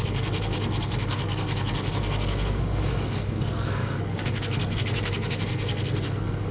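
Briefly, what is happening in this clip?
Steady low electrical hum, with the soft scratching of a water brush stroking over watercolour paper on top of it.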